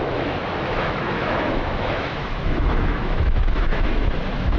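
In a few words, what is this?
jet airliner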